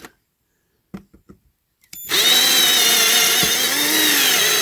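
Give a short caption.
Cordless drill running.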